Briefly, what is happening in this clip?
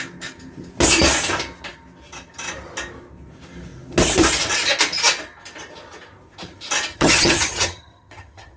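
Boxing gloves punching a heavy bag with jab-cross combinations.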